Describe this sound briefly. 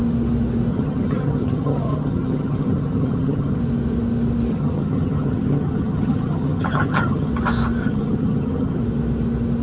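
Cabin noise aboard a Boeing 717-2BL with its rear-mounted Rolls-Royce BR715 engines: a steady, unbroken drone of engines and airflow with a constant low hum.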